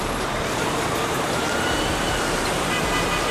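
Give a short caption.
Steady road traffic noise, an even wash of passing vehicles.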